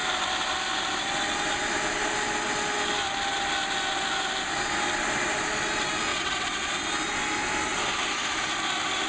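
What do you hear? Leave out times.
Variable-speed hand router with a 1/4-inch bit running steadily as it cuts along the LED panel, its motor whine wavering slightly in pitch as it is pushed through the cut. A vacuum hose runs alongside at the cut, picking up the debris.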